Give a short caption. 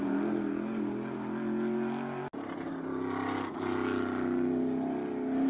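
NHSTRA Modified race car's V8 engine at speed on the oval, its pitch rising and falling over and over as it is driven hard down the straights and lifted into the turns.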